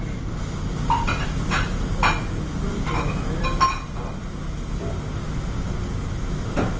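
Busy restaurant kitchen line: a steady hiss of food frying on the stove under a running exhaust hood, with about five sharp clinks and clatters of metal pans and utensils in the first half.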